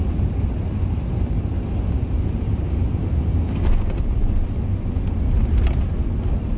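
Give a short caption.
Cabin noise of an Emirates Airbus A380 landing.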